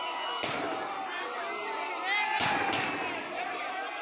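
Firecrackers packed inside a burning effigy going off: three sharp bangs, one about half a second in and two close together near the end, over the chatter and shouts of a large crowd.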